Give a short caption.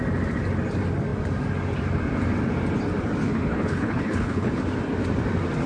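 Steady low rumble of outdoor background noise, even throughout, with no distinct event standing out.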